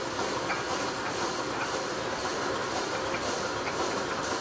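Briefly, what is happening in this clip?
Automatic wire mesh panel welding machine running: a steady hiss with a regular clacking rhythm as the welded mesh panel is fed forward.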